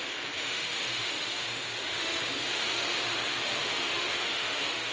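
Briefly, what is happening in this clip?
Steady rush of sea and wind heard from the deck of a ship under way, with a faint low hum beneath it.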